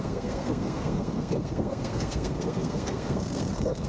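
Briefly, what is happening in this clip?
Wind buffeting the microphone over the rush of water along the hull of a sailing yacht under way, a loud, steady noise heaviest in the low end.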